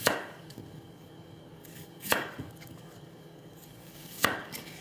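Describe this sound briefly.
Chef's knife cutting peeled raw potatoes on a wooden cutting board.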